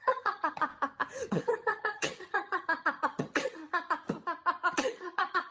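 A woman laughing hard: a long, unbroken run of quick, even 'ha' pulses, about four a second.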